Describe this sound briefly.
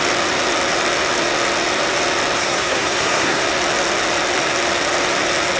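Vertical milling machine running steadily as a milling cutter cuts along a steel bar, a constant machining hum and hiss.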